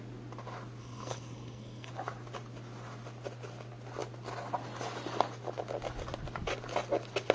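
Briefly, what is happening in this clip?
A paper instruction leaflet and card being handled and unfolded from a lighter's collector tin: faint rustling of paper with light taps and clicks, coming in short clusters.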